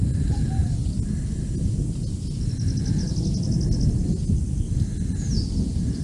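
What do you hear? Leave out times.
Wind rumbling on the microphone.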